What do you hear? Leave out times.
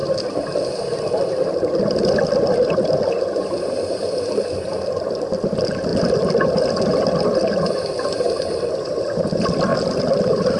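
Scuba diver's regulator breathing heard underwater: a steady muffled rush of water and exhaust bubbles.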